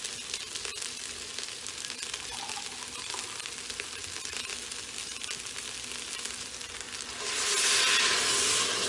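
Basmati rice and vegetables sizzling and crackling in a hot Instant Pot steel inner pot on sauté. Near the end, coconut milk poured in from a glass brings a louder rush of hissing sizzle for about two seconds, then it settles.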